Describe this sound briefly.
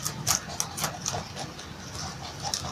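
Rabbits biting and chewing fresh leafy greens.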